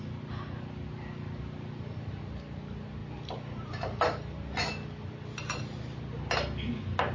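Chopsticks and dishes clinking: about five short, sharp clicks in the second half, the first the loudest, over a steady low hum.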